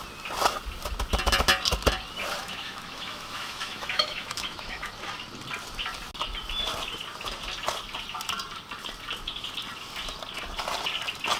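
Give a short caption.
Food-prep handling: repeated knocks and clinks against a metal tray and steel bowl, with the rustle of breadcrumbs as battered shrimp are pressed into the crumbs.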